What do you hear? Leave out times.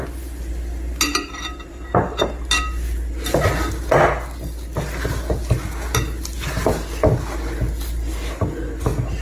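Hands kneading flour and warm water into dough in a mixing bowl: scattered, irregular knocks and clinks against the bowl.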